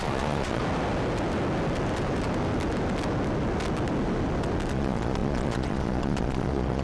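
Heavy wind rush on the microphone of a Yamaha R1 sport bike slowing from about 300 km/h in sixth gear, with a scatter of sharp crackles throughout.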